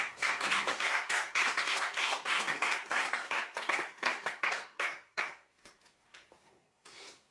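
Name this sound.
applause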